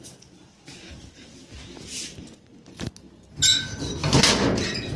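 A door being opened: a sharp click about three seconds in, then a brief squeak and a loud scraping sweep as it swings.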